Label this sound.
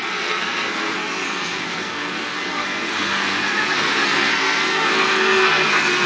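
traffic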